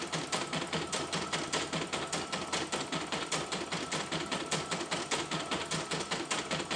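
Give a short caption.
CNY E900 portable computerised embroidery machine stitching out a design, its needle going up and down in rapid, even strokes with a faint steady whine underneath.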